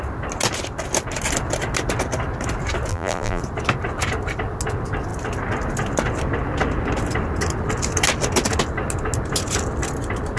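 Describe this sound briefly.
Small metal parts (nuts, screws, pogo pins and tools) clicking and clinking against an aluminium jig plate and the desk as pogo-pin holders are assembled by hand. Sharp clicks come at irregular intervals.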